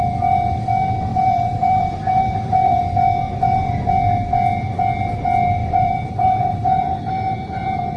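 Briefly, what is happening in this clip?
Japanese railway level-crossing warning bell ringing in a steady, rapidly repeated ding, with the low rumble of a Series 281 Haruka electric train passing over the crossing underneath.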